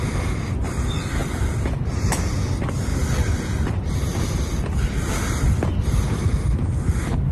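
Outdoor ambience: a steady rushing hiss over an uneven rumbling low end, with a few faint clicks.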